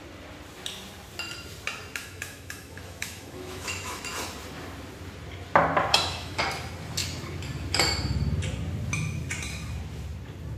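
Chopsticks clicking against a porcelain bowl, then a louder clatter of china and chopsticks being set down on the wooden table about halfway through. After that comes a low, steady handling rumble as the stainless steel soup pot is lifted, with a few more knocks.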